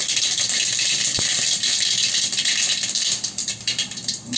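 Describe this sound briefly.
Hot oil sizzling and crackling in a metal kadai on a gas stove as something fries in it. Faint clicks come first.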